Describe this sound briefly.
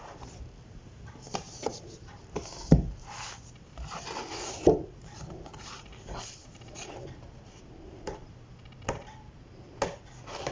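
Paper rustling and soft clicks as the pages of a large paperback colouring book are flipped and the books are handled on a table.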